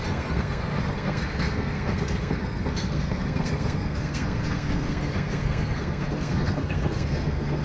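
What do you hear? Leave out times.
Tail end of a CSX continuous-welded-rail train rolling past: its rail-handling cars, a boxcar and a bay window caboose running steadily on the track, with scattered wheel clicks.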